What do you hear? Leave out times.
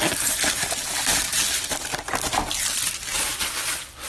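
Packaging on 2017 Topps Finest trading card boxes being torn open and crinkled by hand.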